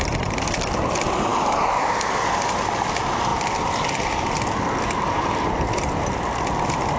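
Steady rush of headwind over the microphone of a moving bicycle, mixed with road noise and scattered light clicks and rattles.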